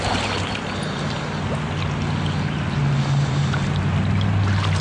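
Flowing river water rushing around a wader, with light splashing from a hooked brown trout at the surface, over a low steady hum.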